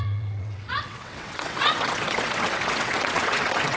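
The last stroke of the taiko drums rings out and fades over the first second, a couple of short high shouts follow, and then an audience applauds steadily.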